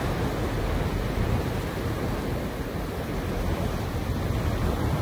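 Wind blowing through grass, with wind in trees behind it: a steady rushing that rises and falls a little.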